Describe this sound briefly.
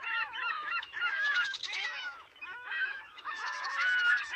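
Many waterbirds in a nesting colony calling at once in a dense, overlapping clamour.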